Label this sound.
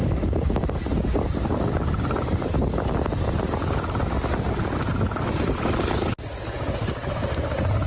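motorcycle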